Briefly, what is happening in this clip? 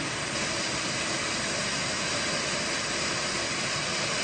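Boeing 737-800's CFM56-7B turbofan engine idling on the ground, a loud steady rush with a high whine that holds constant.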